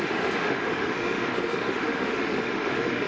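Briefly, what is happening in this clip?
Steady road and engine noise inside a car's cabin while driving.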